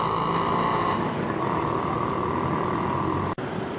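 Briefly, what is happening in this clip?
Street traffic: auto-rickshaw and motorcycle engines running and passing.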